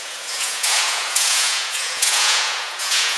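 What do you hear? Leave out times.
Camera handling and movement noise: a quick run of hissy, scuffing bursts as the camera wearer moves, with faint voices in the background.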